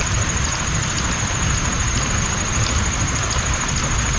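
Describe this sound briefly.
Heavy rain falling steadily, a dense even hiss with fine drip ticks and a low rumble underneath.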